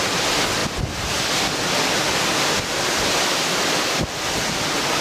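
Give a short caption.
Wind buffeting the microphone in gusts over the steady rush of the sea along a moving cruise ship's side.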